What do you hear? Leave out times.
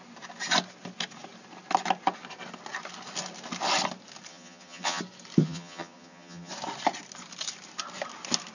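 Plastic and cardboard packaging crinkling and rustling in bursts as an LED spotlight is unwrapped by hand.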